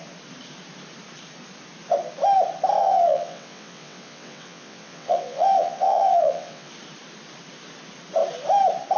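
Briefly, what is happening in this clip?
Spotted dove cooing.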